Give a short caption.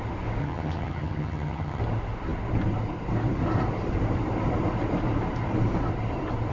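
Toei Shinjuku Line subway train running at speed through a tunnel, heard from the driver's cab: a steady rumble of wheels on rail and running gear.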